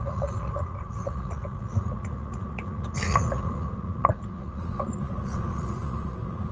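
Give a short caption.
Outdoor ambience: a low steady rumble under a faint steady hum.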